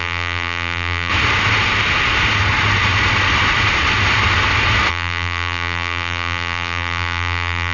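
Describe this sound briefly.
Steady road and wind noise from a car being driven, with the engine's low hum underneath.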